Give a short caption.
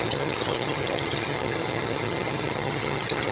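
Chopped vegetable and rice mixture sizzling in a nonstick wok while it is stirred with a wooden spatula.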